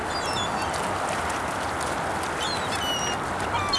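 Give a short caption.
Gulls calling overhead in short, high cries, in about four brief bouts, over a steady rushing background.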